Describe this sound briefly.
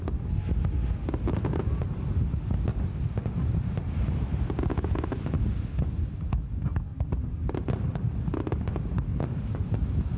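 Aerial fireworks display: many shells bursting in quick, irregular succession, sharp bangs mixed with crackling, over a constant low rumble.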